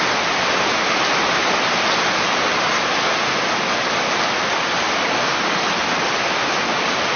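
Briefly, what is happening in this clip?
Heavy rain falling steadily, a dense even hiss of drops on leaves, lawn and ground.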